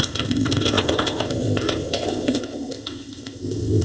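Mustard seeds crackling in hot oil in a metal pot: a quick, irregular run of sharp pops and ticks, thinning out for a moment past the middle.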